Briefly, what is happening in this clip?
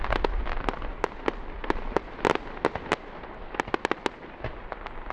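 Aerial fireworks display: shells bursting in quick succession, with dense crackling and popping over deep booms.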